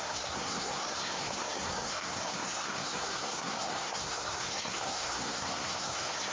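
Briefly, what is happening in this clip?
Yogurt-based fish curry simmering in a pan on the hob, with a steady bubbling and fine crackling from the thick gravy.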